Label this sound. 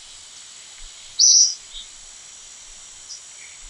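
bird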